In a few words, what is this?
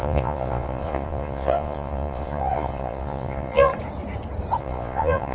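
dog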